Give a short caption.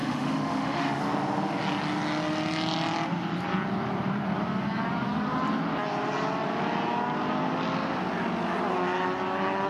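Several Group A and Group C touring cars racing past at full throttle. Their engines overlap, and their notes fall and rise as the cars ease off and accelerate again through the corners.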